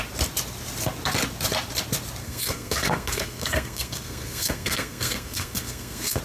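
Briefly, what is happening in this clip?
A deck of tarot cards being shuffled by hand, a quiet, irregular run of card clicks and flicks.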